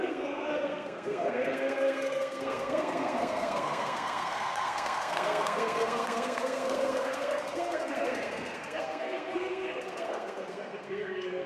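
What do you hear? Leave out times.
Echoing voices in a large ice-hockey arena: crowd chatter and a public-address voice carrying through the hall during the lull after a goal.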